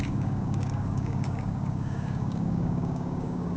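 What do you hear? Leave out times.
Steady low mechanical hum, engine-like.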